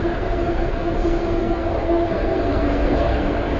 Xiaobitan Branch Line (Taipei Metro), Zoom H4n+ Soundman OKM II